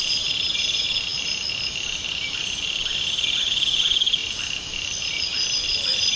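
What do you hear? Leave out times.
Night chorus of crickets or similar insects.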